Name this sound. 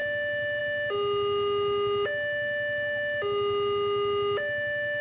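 level crossing alarm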